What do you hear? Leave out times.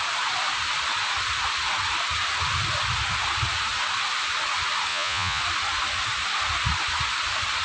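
Waterfall rushing in a steady, even hiss.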